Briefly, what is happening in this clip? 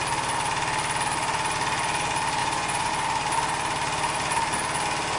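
Wilesco D20 toy steam engine running steadily at a fast, even rhythm: the puffing of exhaust steam and clatter of its piston, crank and flywheel.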